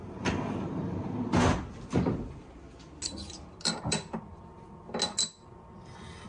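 A metal tool drawer sliding shut and closing with a knock, followed by several light metallic clinks as a metal workpiece is set into a machine vise.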